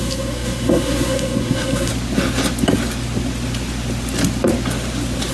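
Homemade fluffy slime (glue and shaving cream set with contact solution) being kneaded and pressed by hand in a glass bowl: a few short, sticky smacks and squelches, the loudest about four and a half seconds in. The slime is still sticky and needs more contact solution.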